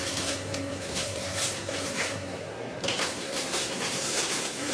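Clear plastic stretch wrap crinkling and rustling in irregular crackles as it is cut with scissors and pulled off a machine, over a steady low hum.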